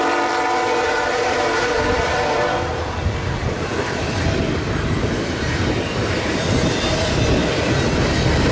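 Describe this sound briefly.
CSX double-stack intermodal freight train passing.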